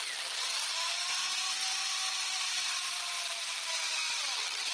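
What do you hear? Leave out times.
Handheld electric drill boring into the mortar joints of brickwork. It runs in long stretches, with its pitch rising and falling as the speed changes, and stops briefly a few times.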